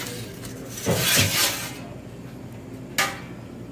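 A metal pizza peel scraping across the stone floor of a wood-fired oven as a pizza is slid off it, loudest about one to two seconds in. A short metallic clank follows a little after three seconds as the peel is pulled out.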